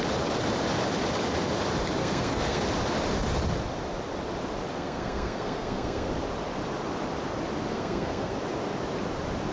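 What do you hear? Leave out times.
Steady rushing of the Yoshino River's main current, an even wash of water noise with no distinct events.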